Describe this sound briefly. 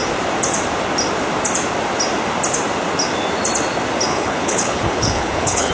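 Forest ambience: a steady rushing noise.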